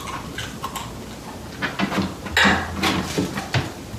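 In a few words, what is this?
dog handling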